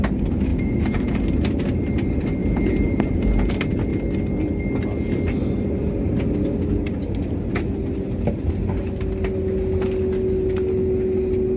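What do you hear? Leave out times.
Jet airliner cabin noise during the landing rollout: a steady rumble from the engines and the wheels on the runway that slowly eases as the plane slows.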